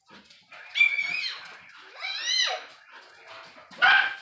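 A German Shepherd–husky mix and a corgi play-fighting: a high-pitched yelp about a second in, a whining yip that rises and falls at about two and a half seconds, and a short sharp bark near the end.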